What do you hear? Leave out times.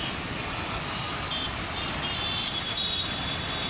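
Road traffic noise from a traffic jam: engines running, with many short vehicle horn toots sounding over the din.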